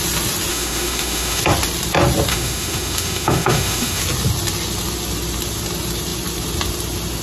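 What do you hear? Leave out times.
Food sizzling in a frying pan.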